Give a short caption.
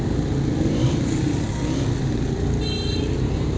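Motorcycle engine running at low speed through a busy market street, with the mixed noise of other motorbikes and passers-by.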